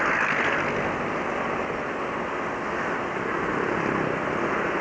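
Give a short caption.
Steady wind and road noise on a motor scooter's helmet-camera microphone while riding along at speed.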